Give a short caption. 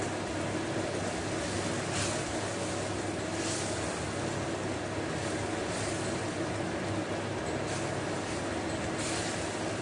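Spiced coconut-milk sauce simmering in a pan: a steady bubbling hiss over a low steady hum, with a few short clicks.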